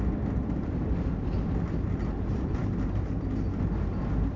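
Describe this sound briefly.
Voith Schneider tug's diesel engine running under load on a towline, a steady loud rumble.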